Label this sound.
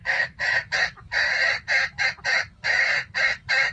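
chicken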